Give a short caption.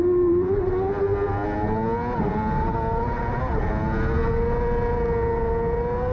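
Yamaha R6 supersport motorcycle's inline-four engine running at high revs.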